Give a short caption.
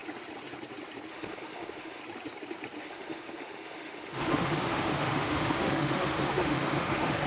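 Small mountain stream trickling over and between boulders.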